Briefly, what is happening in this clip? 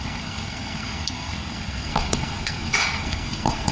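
A few sharp metallic clicks.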